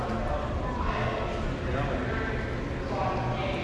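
Indistinct chatter of other visitors in a large, echoing exhibition hall, over a steady low rumble.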